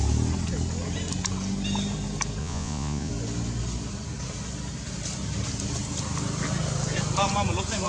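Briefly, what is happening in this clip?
Low, steady rumble of a motor running nearby, under faint background voices.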